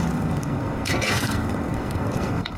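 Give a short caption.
Metal oven peel scraping and pushing burning wood and embers across a wood-fired oven's floor, with light clinks of breaking charcoal.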